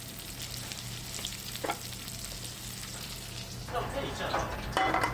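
Food sizzling in hot oil in a frying pan, a steady hiss over a low hum. From about four seconds in, the pan's contents are stirred and it gets louder and more clattery.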